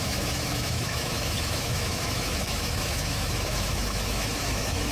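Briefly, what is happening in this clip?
Muddy rainwater gushing through a slotted metal curb drain grate, a steady rushing splash.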